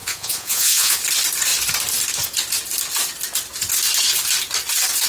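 Hockey card packs being opened and handled at a table: wrappers crinkling and tearing, and cards rustling and clicking against each other as they are flipped through, in a quick, irregular run of small crackles.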